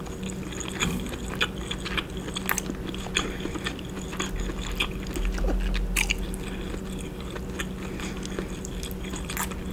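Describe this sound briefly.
Close-miked chewing and wet mouth sounds of someone eating soft crab and shrimp meat coated in alfredo sauce, with scattered lip smacks and clicks. A steady low hum sits underneath.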